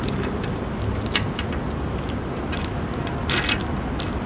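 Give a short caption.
Small plastic clicks and taps of speedcube pieces being slid and fitted by hand onto the cube's plastic core.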